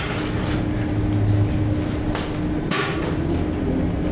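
Newmark DMS-680T banknote counting machine running, a steady motor hum under the rustle and flutter of paper notes passing through its rollers, with louder rushes of paper at the start, about two and a half seconds in, and near the end.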